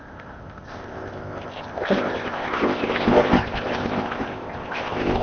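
Shallow seawater sloshing and splashing close to the microphone as a person moves through it, getting louder about one and a half seconds in.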